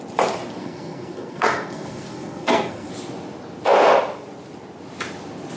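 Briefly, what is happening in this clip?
Kitchen knife cutting through a whole roast chicken and striking a wooden cutting board.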